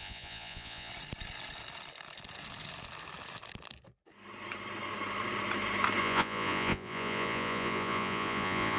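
Anfim V.240-50 doser coffee grinder running steadily, grinding espresso beans. The sound cuts out for a moment about halfway through and then resumes with a low motor hum, with a couple of sharp clicks.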